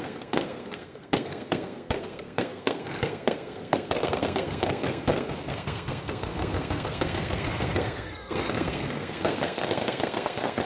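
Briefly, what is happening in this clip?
Aerial fireworks display: a run of separate sharp bangs.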